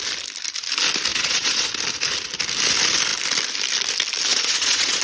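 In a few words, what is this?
plastic bag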